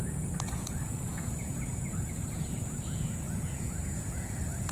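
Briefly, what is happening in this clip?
Outdoor ambience: a steady low rumble throughout, a constant high-pitched whine, and repeated runs of short, quickly falling chirping calls.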